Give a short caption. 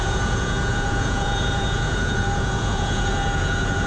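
CH-47F Chinook helicopter in flight heard from inside its cabin: a loud, steady drone of engines and rotors with a constant high whine running over it.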